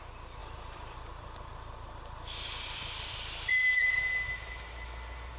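DR1A diesel multiple unit sounding its whistle. A rush of air starts about halfway through, then one short, loud, high-pitched blast that dips slightly in pitch as it cuts off and fades over about a second. The low rumble of the approaching train grows after it.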